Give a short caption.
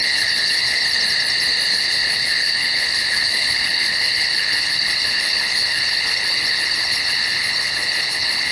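Steady night chorus of insects, a continuous high trilling with a fast even pulse.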